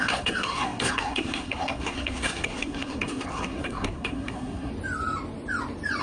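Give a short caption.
Mixed-breed puppy whimpering.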